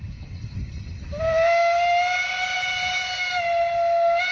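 Steam whistle of a small 0-4-2 narrow-gauge steam tank engine sounding one long blast on the approach to a siding, starting about a second in and lasting a little over three seconds. The pitch rises slightly as it opens, drops a little partway through, lifts briefly just before it cuts off sharply.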